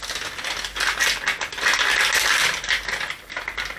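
Plastic propeller packaging crinkling and rustling in irregular crackles while it is handled and opened to take out a 7-inch propeller, busiest in the middle.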